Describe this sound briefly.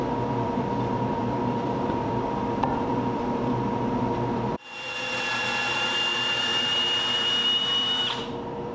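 Steady hum of an electric motor running in a workshop, with a few sharp knocks of wood being handled as a plywood drawer bottom is fitted into a dovetailed drawer box.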